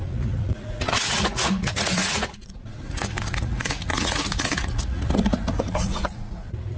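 Car tyre rolling onto and crushing plastic toys: two spells of crackling, crunching breakage of brittle plastic, over a low steady rumble from the car.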